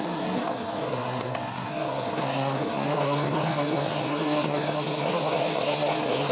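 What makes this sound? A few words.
tractor engine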